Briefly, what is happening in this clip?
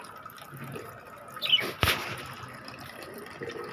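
Water dripping and splashing from a hand-held bottle onto budgerigars and their wire cage, with a few short budgerigar chirps.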